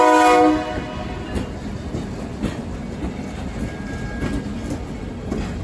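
A freight locomotive's multi-note air horn sounds a loud chord that cuts off about half a second in. Then the train's cars roll past with a low rumble and scattered wheel clicks and clanks.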